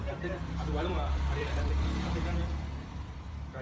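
A man talking in Sinhala over a steady low hum.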